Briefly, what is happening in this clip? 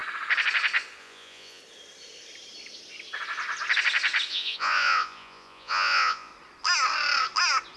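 Eurasian magpie chattering.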